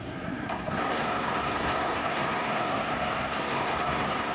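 HighTex 430HM high-speed automatic bar-tacking sewing machine running. A sharp click about three-quarters of a second in, then the machine sews at high speed with a steady, even high whine.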